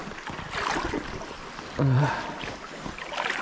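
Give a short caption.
River water flowing, with several brief sloshing splashes of water.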